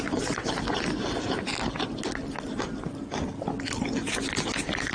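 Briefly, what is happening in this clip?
Close-miked chewing and biting of crusty cheese pizza: irregular crunches and wet mouth clicks.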